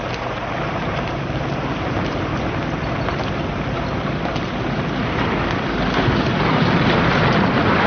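Steady rain falling, with a motor vehicle approaching on the wet road: its engine and tyre hiss grow louder to a peak near the end.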